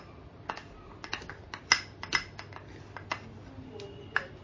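A spatula scraping and tapping against a small glass bowl as thick curd is scraped out into another glass bowl: a string of irregular light clicks and knocks on glass, the sharpest about two seconds in.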